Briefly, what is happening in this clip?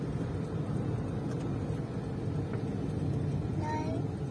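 Steady road and engine rumble heard from inside a moving car.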